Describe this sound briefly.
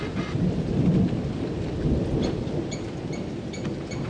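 Thunder rumbling over steady heavy rain.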